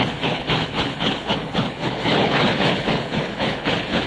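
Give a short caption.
Norfolk & Western steam locomotive working hard, its exhaust beating in rapid, regular chuffs over hissing steam.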